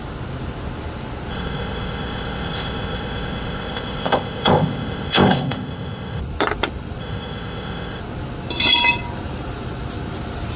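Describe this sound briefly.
Metal hand-work on a car's rear wheel hub and its wheel studs.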